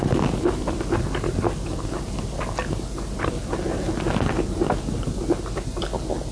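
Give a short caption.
A person chewing and biting food with the mouth: a quick, irregular run of small crunches and clicks.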